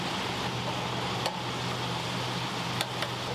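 Steady hum and fan-like rush of running kitchen machinery, with a few light clicks near the middle and twice near the end.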